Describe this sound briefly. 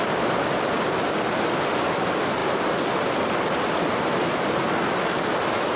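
The Ursul, a mountain river, rushing steadily, an even roar of water that holds the same level throughout.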